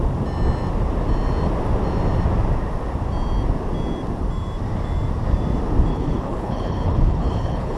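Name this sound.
variometer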